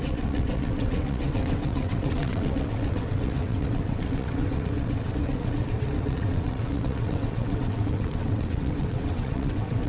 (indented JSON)
{
  "title": "Kantinestraat, Oostende, Belgien - Crangon in Ostend sea lock",
  "date": "2014-09-29 17:44:00",
  "description": "Museum trawler Crangon passing through the sea lock in Ostend on its way to the fishing harbour. The whining noise in the second half is the hydraulics of the lock's gate opening. Note the wonderful jazz of the Crangon's 3-cylinder ABC diesel engine. It don't mean a thing if it ain't got that swing... :-)\nZoom H4n, built-in microphones",
  "latitude": "51.23",
  "longitude": "2.93",
  "altitude": "4",
  "timezone": "Europe/Brussels"
}